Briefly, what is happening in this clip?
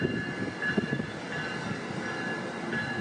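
HO-scale model train running past: small metal wheels clicking over the rail joints over a steady rolling rumble, with a thin steady high whine. The locomotive has a DCC decoder with no sound module, so this is the model's own mechanical noise.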